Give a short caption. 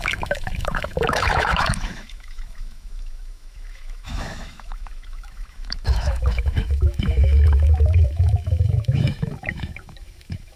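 Underwater water noise: two long swells of bubbling and gurgling, with a few sharp clicks and a brief loud hiss between them.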